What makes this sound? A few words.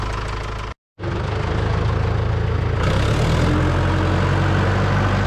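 tractor engine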